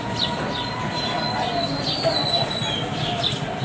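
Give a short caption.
House sparrows chirping.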